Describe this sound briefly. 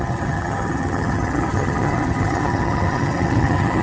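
HO scale model freight train running slowly: the locomotives' small electric motors hum with a steady whine, with a few faint clicks from the wheels on the track. It grows slowly louder as the locomotives pass close by.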